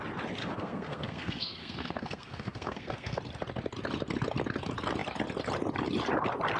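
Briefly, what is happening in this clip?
Motorcycle being ridden: the KTM 1290 Super Adventure S's V-twin engine running under a dense, uneven rush of wind and road noise that rises and falls.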